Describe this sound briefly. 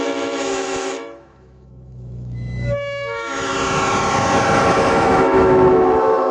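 Combined locomotive air horns on a pickup truck, a Leslie S-3B and a Leslie S-3P three-chime together with a Nathan AirChime P5 five-chime, all with cast bells, sounding a chord as the truck drives past. A steady engine drone comes first.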